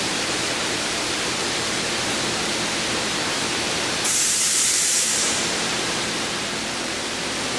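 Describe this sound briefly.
Steady electric hum under an even hiss from the Kent KGS618 surface grinder, running under power.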